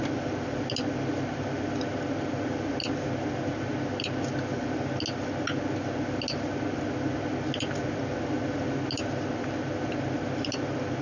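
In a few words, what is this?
computer mouse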